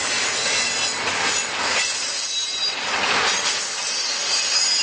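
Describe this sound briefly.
Freight train cars rolling past, steel wheels running on the rails, with high-pitched wheel squeal that comes and goes.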